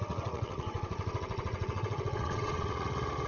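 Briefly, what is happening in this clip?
A motorcycle engine running with an even pulsing beat.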